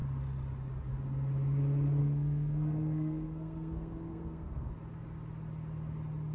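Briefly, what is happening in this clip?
Maserati GranTurismo's V8 engine running under way, its note rising and falling with the throttle.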